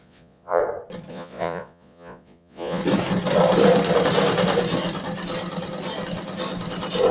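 Green domestic sewing machine running steadily for about five seconds as it stitches a seam in stiff net fabric, starting about two and a half seconds in after a few brief handling sounds.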